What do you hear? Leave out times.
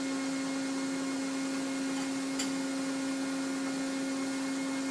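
Steady machinery hum in a metal-finishing shop: a strong low drone over a constant whirring noise.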